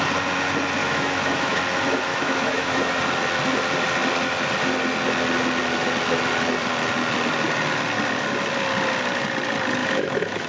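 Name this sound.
outboard motor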